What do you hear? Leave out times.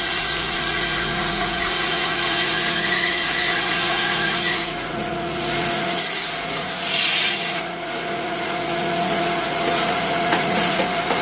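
18-inch Jet bandsaw running and resawing a small log held in a milling jig.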